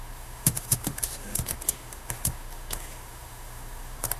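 Typing on a computer keyboard: short runs of key clicks with pauses between, about half a second in, around one and a half seconds in and again near the end.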